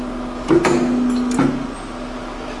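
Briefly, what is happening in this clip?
Fastener installation press cycling over its steady low hum: a sharp clack.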